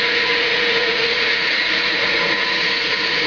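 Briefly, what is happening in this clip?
Steady machinery noise: an even, loud hiss with a few steady hums running underneath, unchanging in level.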